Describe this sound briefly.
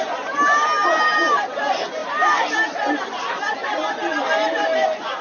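Many voices praying aloud at the same time, a congregation's overlapping speech in a large hall.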